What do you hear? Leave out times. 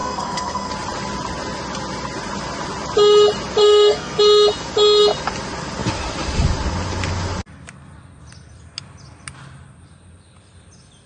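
2023 Ford Ranger Wildtrak's anti-theft alarm sounding the horn.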